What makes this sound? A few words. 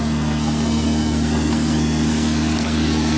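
engine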